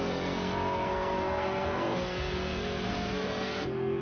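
Big Red, a supercharged 1969 Chevrolet Camaro race car, running hard on a high-speed run, its engine pitch climbing steadily. Just after two seconds the pitch dips slightly, and near the end the sound turns duller and steadier.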